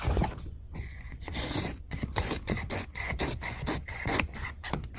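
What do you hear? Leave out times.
Fabric scissors cutting through fused fabric and interfacing: a run of irregular crisp snips and slicing strokes.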